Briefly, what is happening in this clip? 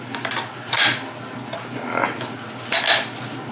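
Metal clicks and clinks from the internal parts of a Norinco T97 Gen III bullpup rifle being handled while it is field-stripped: a few sharp, separate clicks.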